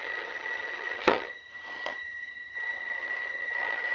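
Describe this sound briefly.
Cordless drill driving a wood screw slowly through the toboggan's plastic base into a wooden crossbar: a steady high motor whine over gear hiss.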